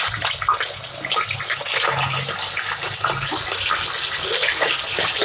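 Raw chicken pieces sizzling and crackling in hot oil in a stainless-steel kadai, just dropped in. The sizzle is loudest at first and eases off toward the end.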